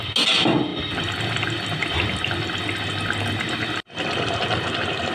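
Masala gravy with mutton brains cooking in a pot: a steady fine crackling and bubbling hiss full of small ticks, with a brief loud noise about half a second in. The sound drops out for a moment a little after four seconds.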